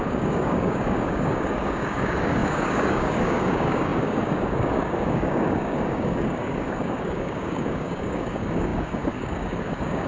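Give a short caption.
Steady rush of wind on the microphone mixed with engine and road noise from a moving two-wheeler.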